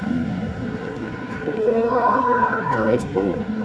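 A high, drawn-out vocal call held on one pitch for about a second and a half, starting just under two seconds in and falling away at its end, over the murmur of a busy hall.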